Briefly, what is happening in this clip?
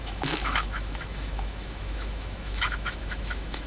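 Handling noise from hot-gluing at a workbench.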